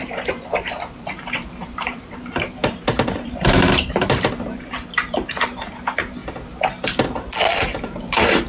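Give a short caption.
Close-up eating sounds.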